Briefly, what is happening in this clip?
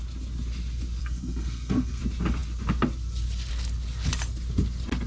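Irregular clicks, taps and knocks of a Torx screwdriver and hands working screws out of a plastic wheel-well panel.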